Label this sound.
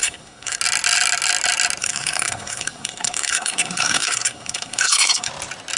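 ratchet wrench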